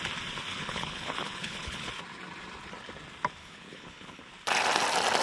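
Water at a rolling boil in a metal camping pot over an alcohol stove. A soft bubbling hiss with a single click partway through, then much louder, closer bubbling from about three-quarters of the way in.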